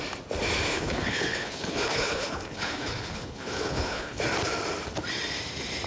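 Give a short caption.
Quick footsteps on a stone mosaic floor in a large, echoing hall, with irregular sharp steps and knocks throughout.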